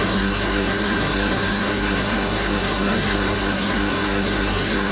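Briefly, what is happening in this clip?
Metcal HCT-900 hot air rework station running steadily and quietly: a small mains-frequency hum from its diaphragm pump running at 50 Hz, with the airflow hiss through the handpiece.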